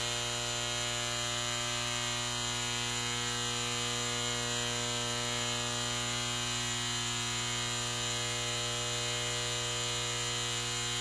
neon light thin buzz nice balanced
recorded with Sony PCM-D50, Tascam DAP1 DAT with AT835 stereo mic, or Zoom H2
balanced, buzz, light, neon, nice, thin